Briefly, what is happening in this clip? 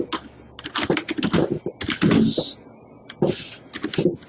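Typing on a computer keyboard.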